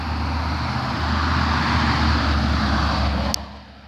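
A motor vehicle passing on the road, its tyre and engine noise swelling to a peak and then cut off suddenly with a click about three and a half seconds in.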